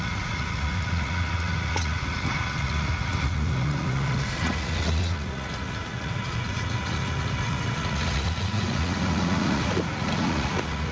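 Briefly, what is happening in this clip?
Off-road truck's engine running at low revs, heard from inside the cab as a steady low hum, with a few brief knocks.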